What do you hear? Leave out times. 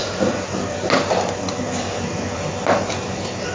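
Fingers handling a small cardboard box on a tiled floor and picking at its sealed flap, giving a scattering of sharp clicks and taps.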